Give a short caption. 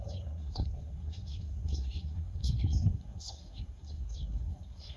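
Birds chirping: many short, high calls scattered throughout, faint, over a steady low rumble.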